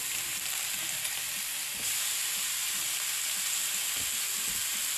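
Ribeye steaks sizzling steadily in a hot, oiled frying pan as they are turned over with tongs; the sizzle gets a little louder about two seconds in.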